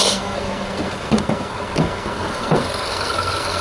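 Hood of a 2014 Kia Soul being opened: a short rustle, then several sharp clicks and knocks from the latch, hood and prop rod. A low steady hum from the idling engine runs underneath and grows louder near the end.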